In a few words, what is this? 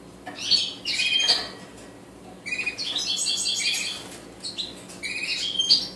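finch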